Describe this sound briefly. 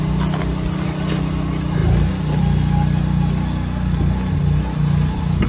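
A steady low motor hum runs throughout, with a few short knocks.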